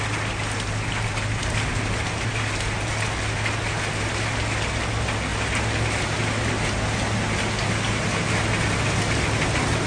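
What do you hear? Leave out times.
Heavy rain pouring onto flooded road and standing water, a steady dense hiss, with a steady low hum underneath.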